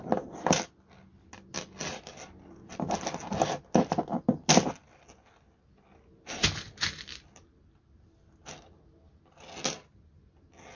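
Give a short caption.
Plastic beads clicking and rattling against each other and the tabletop as they are handled and threaded onto string. The sound comes in short, irregular bursts with quiet gaps between them.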